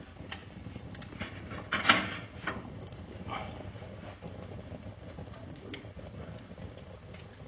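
Paper stamp albums burning in a fireplace: a steady low rush of flame with scattered sharp crackles, and a louder burst of crackling about one and a half seconds in.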